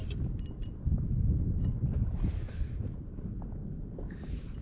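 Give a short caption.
Wind rumbling on the microphone and water moving around a small inflatable boat.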